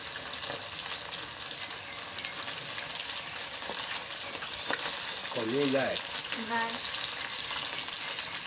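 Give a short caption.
Fish pieces rubbed with salt and turmeric sizzling steadily as they fry in mustard oil in an iron kadai, with the occasional scrape of a metal spatula turning them.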